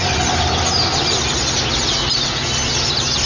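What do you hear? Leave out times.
A flock of white-eyes (pleci, Zosterops) chirping and twittering in a dense, unbroken chorus of short high notes, over a steady low background noise.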